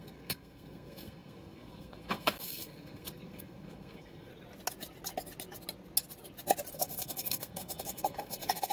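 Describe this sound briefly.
A utensil stirring thick cornbread batter in a stainless steel bowl: irregular scraping and clicking of metal against the bowl, with two brief breaks.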